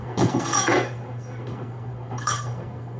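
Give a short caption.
Cutlery and dishes clinking and clattering as they are set into a dishwasher's baskets and cutlery tray.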